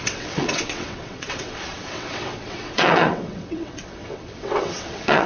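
A few sharp knocks and clanks, the loudest about three seconds in and another near the end, with no engine running.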